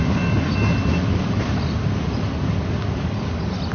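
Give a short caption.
Double-stack intermodal well cars rolling past on the rails: a steady rumble and clatter of steel wheels.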